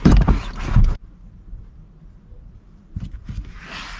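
Foam applicator pad rubbing dashboard conditioner into the car's plastic dashboard trim, a steady scrubbing hiss that starts about three seconds in, after some loud handling knocks in the first second and a short pause.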